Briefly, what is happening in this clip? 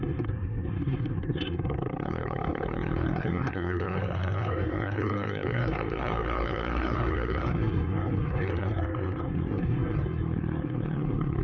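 Suzuki GSX-R150's single-cylinder four-stroke engine through a CLDX Monster aftermarket exhaust, heard while riding. The engine note climbs in pitch as it pulls through the gears and drops back at three shifts.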